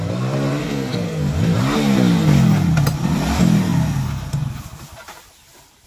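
Motorcycle engine running, its pitch rising and falling several times as the throttle is worked, then dying away shortly before the end as the bike comes to a stop.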